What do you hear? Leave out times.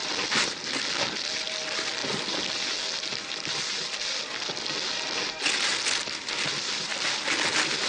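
Several people tearing and ripping wrapping paper off gift boxes: continuous crinkling and rustling paper broken by many sharp rips.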